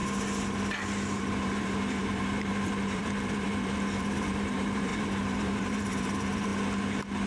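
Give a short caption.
A steady hum with a fainter, higher tone over a constant hiss.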